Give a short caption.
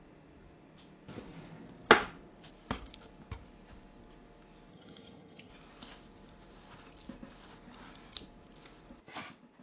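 Halved new potatoes frying in oil in a frying pan, sizzling steadily, with clicks of metal tongs turning them.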